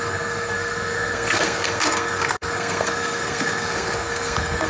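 Woven plastic sack crinkling and rustling as a coiled air hose and a box are pulled out of it, with a few light clicks and knocks, over a steady background hum.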